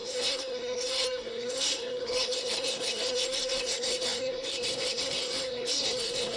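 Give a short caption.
Steel wire brush scrubbed by hand over a fresh weld bead on steel tube, cleaning off slag and spatter.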